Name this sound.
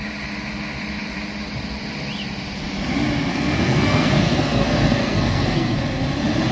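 truck engine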